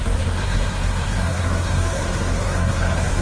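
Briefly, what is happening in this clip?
Tractor diesel engine running steadily while pulling a disc harrow through a standing mung bean crop.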